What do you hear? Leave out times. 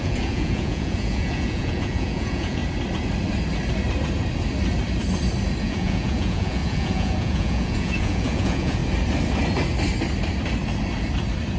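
Empty open-top hopper cars of a freight rock train rolling past: a loud, steady rumble of steel wheels on rail.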